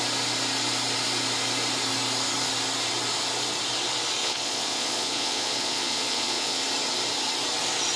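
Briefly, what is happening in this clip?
Spindle of a Fadal 4020 vertical machining center, rebuilt less than a year ago, running at about 3,000 rpm behind the closed enclosure door: a steady machine whir with a low hum.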